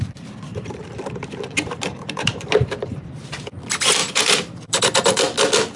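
Quick clicking of a hand driver tightening the worm-drive hose clamp on the intake air boot, faint at first and then loudest in two bursts near the end, several clicks a second.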